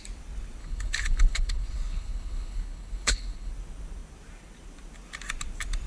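Airsoft gunfire: a sharp single shot at the start and another about three seconds in, with two quick strings of about six rapid cracks, one about a second in and one near the end.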